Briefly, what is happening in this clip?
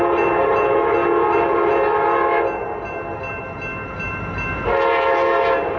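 Union Pacific freight locomotive's air horn blowing several long blasts as it approaches a grade crossing. The chord drops in pitch as the locomotive passes.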